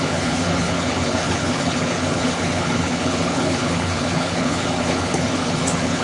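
Steady low mechanical hum with an even hiss over it, as from a running fan motor.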